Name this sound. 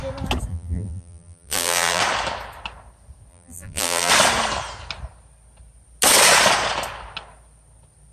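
gunshot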